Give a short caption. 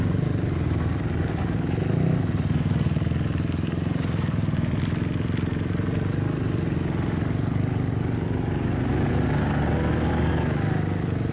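ATV engine running steadily under way on a dirt trail, its revs rising and falling with the throttle.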